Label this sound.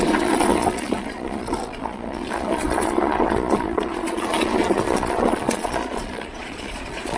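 electric bike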